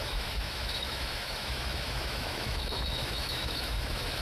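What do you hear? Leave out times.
Outdoor riverbank ambience: a steady wash of river water lapping at a sandy shore, with wind gusting on the microphone as an uneven low rumble.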